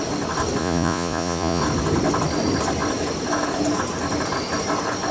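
Steady night chorus of calling frogs and insects: an unbroken high-pitched trill over patchy, pulsing calls lower down, with a faint hiss beneath.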